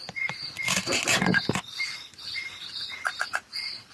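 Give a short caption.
Plastic toy fruit and vegetable pieces knocked and clattered about, with a few short loud rips as their Velcro-joined halves are pulled apart. Crickets chirp steadily in the background, and birds chirp now and then.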